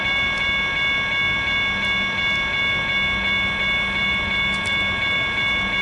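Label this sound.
crossing bell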